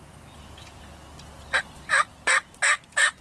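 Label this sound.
turkey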